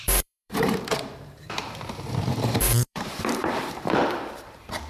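Cardboard box being unboxed: a pocket knife cutting the packing tape, then cardboard flaps and plastic wrapping being handled. The sound comes in short clips joined by abrupt cuts, each cut marked by a brief loud burst of noise.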